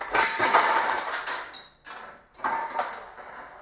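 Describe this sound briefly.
A drawer of loose metal washers being handled and rummaged through: bursts of clattering metal.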